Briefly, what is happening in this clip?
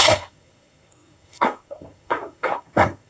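Cordless drill driving screws into the wooden frame.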